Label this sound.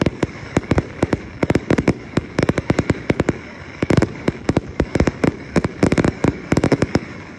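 fireworks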